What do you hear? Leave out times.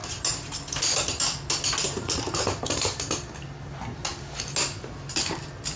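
Toy poodle's claws clicking and skittering on a hard wood-look floor as it bounds and pounces in play.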